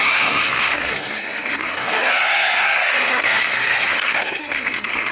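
Brushless motors of an HGLRC Petrel 120X 3-inch 4S FPV quadcopter whining in flight, over steady hiss. The pitch rises and falls several times as the throttle changes, with a rise about a second into the flight segment shown, another swell around two to three seconds, and a falling glide near the end.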